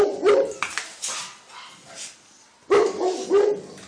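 Dogs barking in two short runs of barks, one at the start and another about three seconds in.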